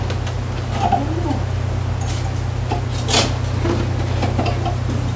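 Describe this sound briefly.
Light, scattered clicks and taps from guitar strings and metal hardware being handled on a hollowbody electric guitar during restringing.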